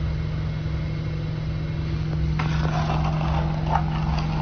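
A steady low mechanical hum with a rumbling undertone. From about two and a half seconds in, light scraping and a few small clicks as a die-cast toy car is pushed over corrugated cardboard.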